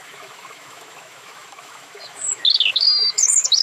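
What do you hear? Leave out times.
European robin singing.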